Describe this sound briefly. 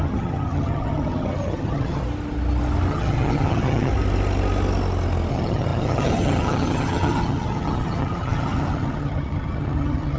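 Cat forklift with a paper-roll clamp, its engine running and revving up and down several times as it manoeuvres.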